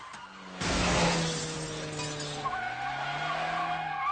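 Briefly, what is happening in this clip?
Film car-chase soundtrack: car engines revving hard and tyres squealing, with cars passing by in falling pitch. The sound changes abruptly with the edits.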